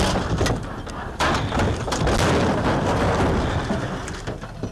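Scrap metal being shoved out of a truck bed, scraping along the bed and crashing onto the pile with many loud clattering knocks. The heaviest scraping and crashing runs from about one and a half seconds in to about four seconds.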